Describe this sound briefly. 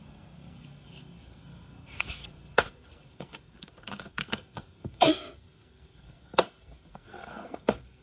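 Stationery handled on a desk as a workbook is set out and a pen is taken from a pencil case.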